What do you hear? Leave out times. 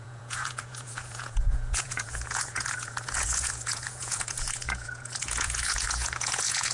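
Baseball card pack wrapper being torn open and crinkled by hand.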